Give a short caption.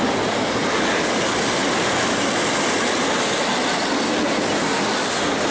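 Double-stack container freight cars rolling past close by: the steady noise of steel wheels on the rails.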